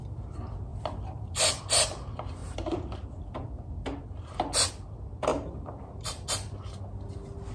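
Aerosol carburetor cleaner sprayed in about six short hissing spurts, in pairs or singly with pauses between. The spray is going into the fuel passages of a generator carburetor that is suspected to be dirty because the engine won't start.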